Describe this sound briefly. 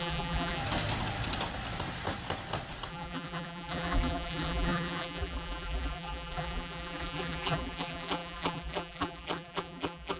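Battery-powered mall ride train rolling over paving: a steady rushing noise.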